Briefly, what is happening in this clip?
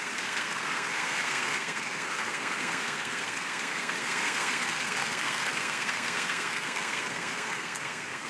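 Heavy rain pouring steadily onto pavement and standing water, a dense, even hiss of countless drops.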